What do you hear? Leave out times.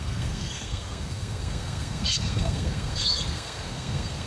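Birds chirping several times over a steady low wind rumble on the microphone.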